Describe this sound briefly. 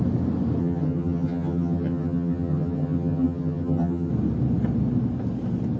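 A car being driven along a city street: steady low rumble of the engine and the tyres on the road, with no sudden events.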